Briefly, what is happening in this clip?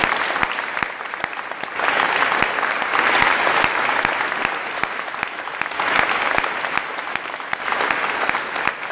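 Audience applauding.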